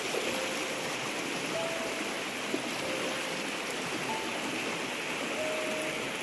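Knee-deep floodwater running fast down a street, a steady rushing like a stream. A few faint short tones sound over it, and there is one small click about two seconds in.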